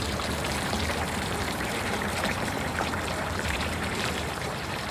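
Steady rain with water running and trickling, and many small drop ticks scattered through it.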